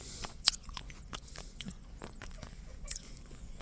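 A mouthful of honeycomb chewed close up against a microphone: a quiet, irregular scatter of small crackles and wet mouth clicks as the wax comb is bitten and worked.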